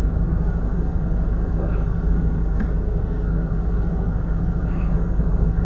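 Steady low rumble of a car's cabin, with a faint tick about two and a half seconds in.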